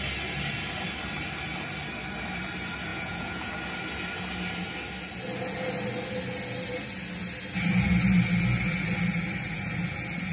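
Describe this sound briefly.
O gauge model steam locomotives running slowly on the layout, with a steady mechanical whir and the rumble of wheels on the rails.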